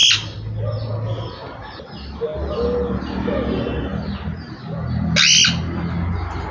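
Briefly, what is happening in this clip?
Caged green parrots giving five loud, shrill screeches.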